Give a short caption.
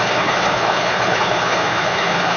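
Seagate Barracuda 7200.12 1TB hard drive (7200 rpm) spinning and reading: a steady whir over a low hum.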